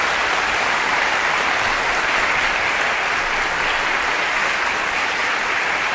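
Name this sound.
applause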